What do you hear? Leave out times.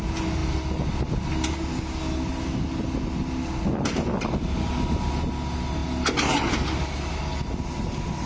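Sumitomo SH120Z3 hydraulic excavator working hard: its diesel engine running steadily with a whine over it, while the steel tracks clank and the machine gives several sharp knocks as it lifts itself on its boom and travels.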